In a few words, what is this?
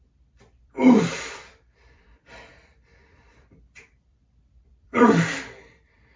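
breathing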